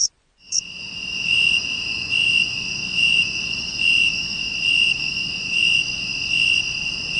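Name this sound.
tree cricket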